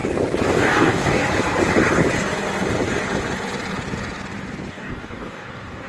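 Helicopter flying away after take-off, its rotor noise growing steadily fainter as it recedes.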